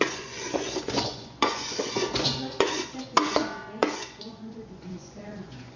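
A chef's knife scraping chopped sweet onions off a wooden cutting board into a stainless steel mixing bowl. There are several sharp knocks and clatters of the blade and board as the pieces drop into the bowl.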